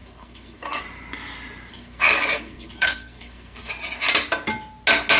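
Small metal parts clinking and tapping against a steel drill press table: the homemade centering jig is pulled off the drill bit and set down, and the brass hinge is shifted about. The clinks come in ones and twos, then a quick run of about five near the end.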